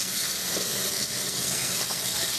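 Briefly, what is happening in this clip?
Tap water running steadily from a faucet, the stream splashing onto a fabric bag held under it and into a sink basin. A faint low steady hum runs underneath.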